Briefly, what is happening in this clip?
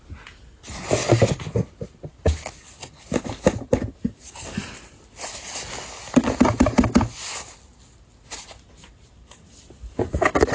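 Hands handling a plastic toy dollhouse: scattered clicks, taps and rustles in several short bursts.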